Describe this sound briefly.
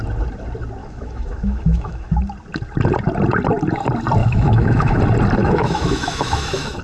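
Scuba diver breathing underwater through a regulator, heard through the camera underwater.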